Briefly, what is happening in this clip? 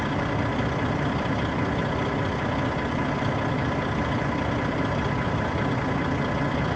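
City bus engine idling steadily: an even, unbroken low hum with a thin steady whine above it.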